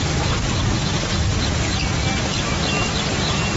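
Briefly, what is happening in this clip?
Outdoor field ambience: a steady low rumble.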